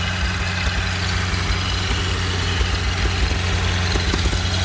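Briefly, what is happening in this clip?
Packard 356 cubic-inch nine-main-bearing flathead straight-eight engine on a run stand idling steadily, without a fan. The owner says the carburetor still needs more adjusting.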